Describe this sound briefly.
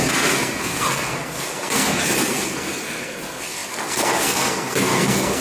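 Gloved punches and kicks landing during kickboxing sparring.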